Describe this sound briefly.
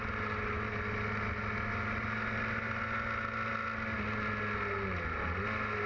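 Aprilia RSV Mille's V-twin engine run hard on a race track, its note climbing and dropping with the throttle and gear changes.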